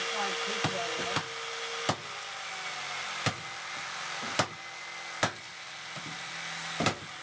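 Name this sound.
jigsaw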